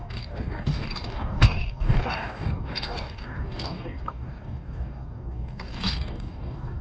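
Metal pliers clicking and scraping against the hooks of a plug lure while unhooking a bluefish, with one sharp click a little under one and a half seconds in.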